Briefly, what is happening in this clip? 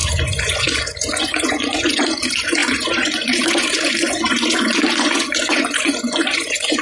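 Small waterfall, a thin stream of water pouring into a pool and splashing steadily on its surface.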